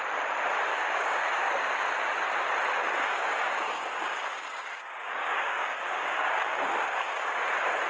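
Sea surf washing and surging against a rocky shore, a steady rush of water with a short lull about five seconds in.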